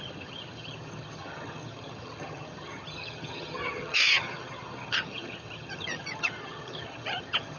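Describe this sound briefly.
Parakeet calls: scattered short chirps and squawks.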